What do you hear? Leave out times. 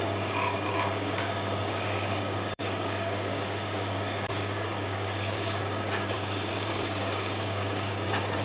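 Sandpaper rubbing against a wooden spindle spinning on a wood lathe: a continuous hiss that swells and fades with the pressure of the hands, over the lathe motor's steady hum.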